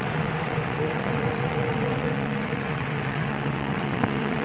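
Heavy rain falling steadily, a dense even hiss, with a faint steady hum of traffic on the wet road underneath.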